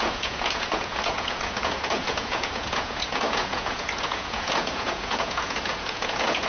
Sound effects > Other
It's raining softly outside and the drops hit the window lightly.